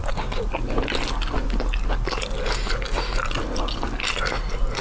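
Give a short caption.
Close-miked eating of spicy sea snails: chewing and biting with many small, irregular clicks and crunches as the shells are pulled apart and the meat is eaten.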